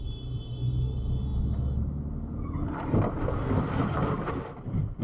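Dashcam audio from a heavy vehicle's cab: the engine runs steadily with a thin high whine. About two and a half seconds in, a loud rushing hiss lasts about two seconds as a crash happens on the road ahead, and two sharp knocks follow near the end.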